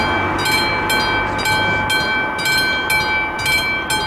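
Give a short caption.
Level-crossing warning bell of an AŽD 71 signal ringing in a steady, even rhythm of strikes.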